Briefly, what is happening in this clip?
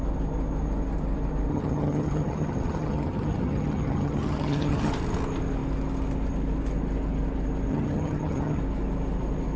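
Scania K360IB bus's DC13 inline-six diesel engine running steadily.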